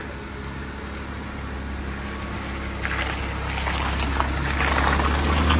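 Off-road 4x4's engine running with a low, steady hum that grows steadily louder, loudest near the end.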